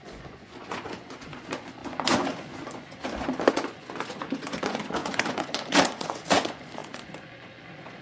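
Brown paper pasta bag crinkling and rustling in irregular sharp crackles as it is unfolded and opened by hand.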